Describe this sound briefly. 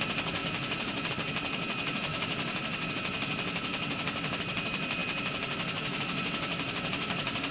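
Bell 47 helicopter's piston engine and rotor running steadily in cruise, heard from on board as a dense, rapid clatter with steady high whining tones over it.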